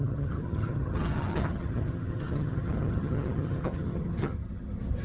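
Volvo B7RLE bus's seven-litre diesel engine idling at a stop, heard from the front seat, with clatters and knocks of the doors working; after a sharp knock about four seconds in, the sound drops briefly and a steady whine sets in.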